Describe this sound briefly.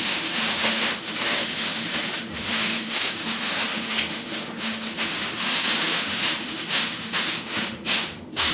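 Sheet of aluminum foil crinkling as it is pressed and folded down over the edges of a baking dish.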